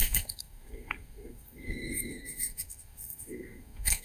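Scissors snipping three times in quick succession right at the start, sharp metal blade closures.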